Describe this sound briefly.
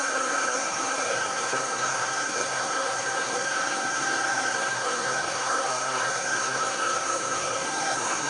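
Electric stand mixer running steadily, beating cake batter in a steel bowl.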